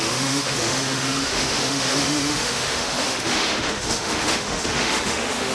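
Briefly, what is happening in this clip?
Onboard sound of a racing ATC three-wheeler's engine, loud throughout, its pitch rising and falling as the rider accelerates, shifts and backs off around the track.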